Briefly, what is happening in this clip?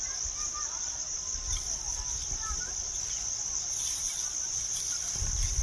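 Outdoor ambience: insects chirring in a steady high drone, with scattered short bird chirps.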